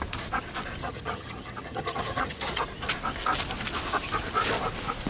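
A dog panting in quick, irregular breaths.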